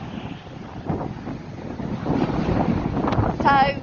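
Wind buffeting the microphone in uneven gusts, a rough rumbling rush that rises and falls.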